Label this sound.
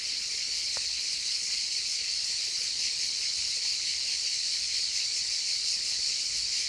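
insects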